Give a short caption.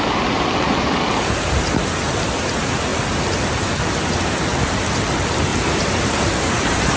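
Heavy rain and rushing floodwater, a steady hiss and rush of water that changes in character a few times as the footage switches between scenes.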